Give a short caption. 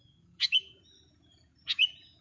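Sooty-headed bulbul (kutilang) calling.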